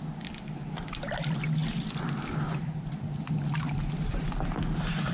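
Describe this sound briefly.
Soft water splashing and sloshing at the boat's side as a hooked bass is played up to a landing net held in the water.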